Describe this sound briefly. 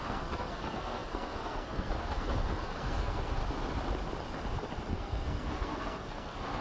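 Continuous rumble of a mountain bike rolling over a snow- and ice-covered trail, with wind buffeting the microphone.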